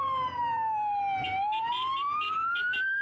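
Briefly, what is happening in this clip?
Motorcade escort sirens wailing.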